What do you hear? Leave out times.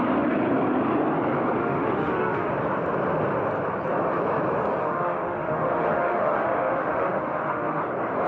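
Formation of Aermacchi MB-339 jet trainers flying past, their Rolls-Royce Viper turbojets giving a loud, continuous rushing jet noise.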